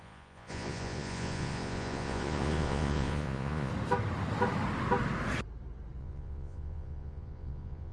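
Road traffic heard from inside a car at night, with a car horn beeping three times in quick succession about four seconds in.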